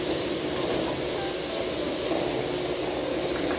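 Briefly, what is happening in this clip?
Electric hand mixer running steadily, its beaters working a mixture in a stainless steel bowl; a continuous motor hum.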